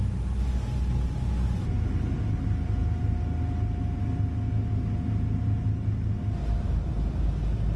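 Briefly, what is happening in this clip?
Passenger ferry's engines running at speed: a heavy low drone with a steady whine over it, under wind rushing across the microphone.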